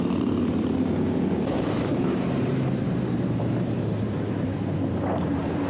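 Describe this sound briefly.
Motorcycle engines running steadily while riding.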